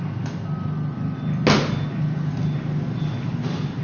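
Plastic water bottle tossed and landing on a wooden tabletop: one sharp knock about one and a half seconds in and a fainter one about half a second in, over a steady low hum.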